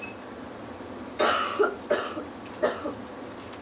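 A person coughing: a short run of coughs, the first and loudest about one and a half seconds in, with a few weaker ones after it.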